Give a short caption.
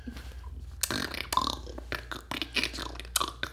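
A person's voice making broken, uneven vocal sounds rather than clear words, over a steady low hum.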